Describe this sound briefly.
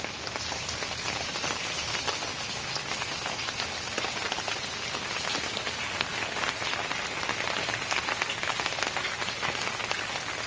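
Steady rain falling on leafy garden plants: an even hiss made of many small drops hitting leaves.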